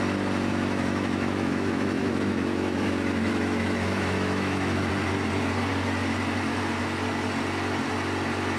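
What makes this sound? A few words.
motorcycle engine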